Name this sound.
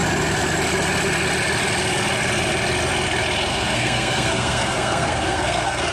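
diesel locomotive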